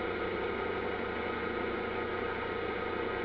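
Large electric motor running steadily: an even hum made of several fixed tones that starts just after the beginning and holds unchanged.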